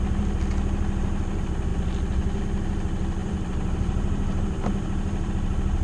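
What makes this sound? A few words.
boat engine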